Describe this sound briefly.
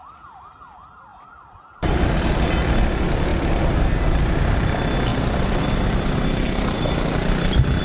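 A faint emergency-vehicle siren yelping.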